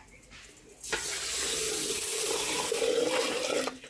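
Water poured from a small aluminium pot into a large aluminium pot of raw rice: a steady splashing pour that starts about a second in and runs for nearly three seconds, with a short knock near the end.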